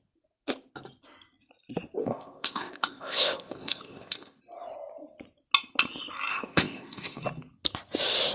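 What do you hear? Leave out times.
Close-up eating sounds of hot noodle soup (thukpa).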